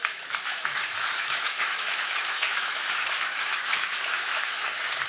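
Audience applauding: a few scattered claps that swell within about a second into steady, dense applause.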